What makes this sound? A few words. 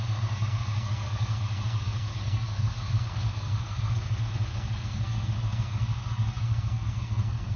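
car engine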